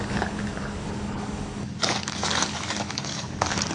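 Plastic packaging wrap crinkling as hands handle a camcorder wrapped in it. The crinkling is faint at first and becomes louder and busier about halfway in.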